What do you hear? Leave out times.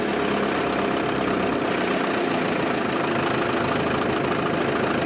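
1955 International TD6 crawler's four-cylinder diesel engine running steadily, first with a deep low rumble while the crawler moves.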